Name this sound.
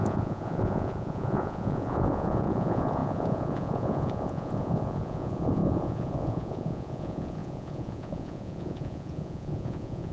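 rumble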